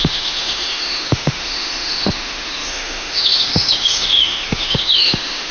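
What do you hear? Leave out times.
Several birds chirping and calling: many short chirps, quick whistled glides and trills, over a faint steady background hiss.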